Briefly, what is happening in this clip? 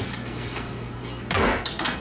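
Kitchen cupboard doors and dishes handled during kitchen clean-up: a string of knocks, clacks and clattering, with a steady low hum underneath.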